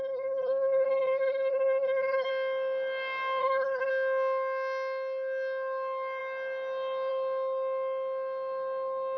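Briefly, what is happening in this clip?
ASC T-128 AC/DC rotating outdoor warning siren sounding its steady alert: one unbroken tone of about 531 Hz with its overtones.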